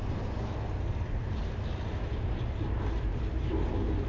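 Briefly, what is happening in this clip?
Steady wind rush on the microphone of a bicycle being ridden fast, with city traffic around it.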